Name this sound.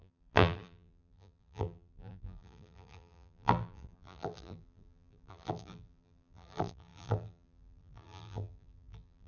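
cleaver, grater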